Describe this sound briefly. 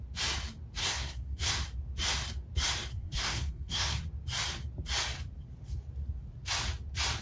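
Hard seven-row wave brush stroking through short waved hair.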